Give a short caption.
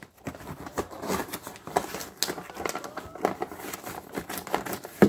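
Crinkling of a vinyl LP's clear plastic outer sleeve and rustling of its paper inner sleeve as the record is handled: irregular crackles and light taps.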